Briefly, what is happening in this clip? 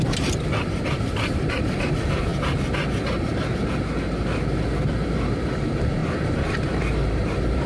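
Car running at low speed over brick paving, heard from inside the cabin: a steady low rumble of engine and tyres.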